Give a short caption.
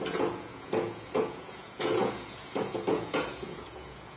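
Flat steel spatula scraping and stirring chopped round gourd and soaked moong dal in a dark metal wok, over a quiet sizzle.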